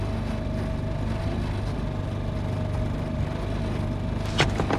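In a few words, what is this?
outboard motor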